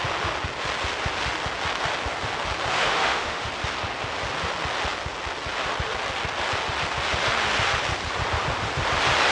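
Fireworks: volleys of glittering comets fired in fans from ground level, a dense crackling hiss that swells and fades in waves over many quick low launch thumps.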